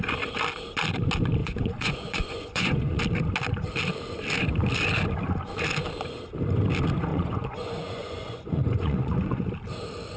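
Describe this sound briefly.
Underwater, a diver works at compacted barnacle growth on a boat's keel.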